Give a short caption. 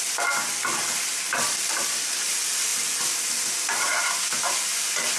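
Spinach wilting in a frying pan with mushrooms and garlic, sizzling steadily while a spatula stirs it, scraping and tapping against the pan.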